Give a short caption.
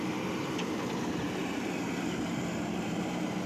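JCB backhoe loader's diesel engine running steadily, a constant even hum with no change in speed.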